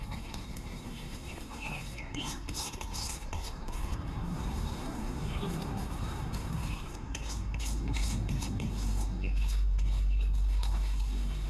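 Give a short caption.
Metal spoon rubbing and scraping in circles against a ceramic tile, blending yellow and blue pigment with water into a green watercolour paste.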